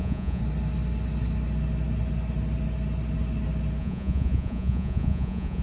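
John Deere 245 excavator's diesel engine running steadily, heard from inside the operator's cab, with a faint steady whine over it.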